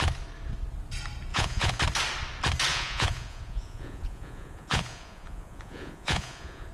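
Airsoft guns firing single shots, about a dozen sharp cracks at irregular intervals, some in quick pairs and triplets, over a steady low rumble.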